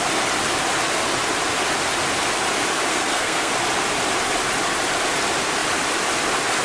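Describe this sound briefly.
Fast-flowing stream water rushing steadily and loudly, with no break or change.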